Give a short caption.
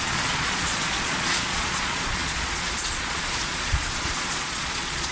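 Steady rain falling, an even hiss with occasional sharp ticks scattered through it.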